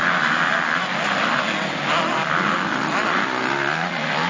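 Several motocross bikes racing together, their engines revving up and down in overlapping pitches.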